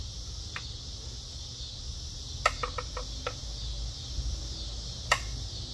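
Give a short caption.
Scattered sharp metal clicks as a thread-cutting tap and its T-handle wrench are handled and taken off an outboard tiller handle.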